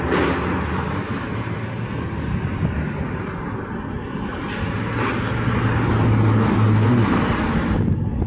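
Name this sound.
traffic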